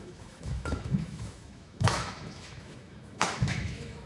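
Badminton racquets striking the shuttlecock during a rally: two sharp hits about a second and a half apart, with players' shoes thudding on the court in between.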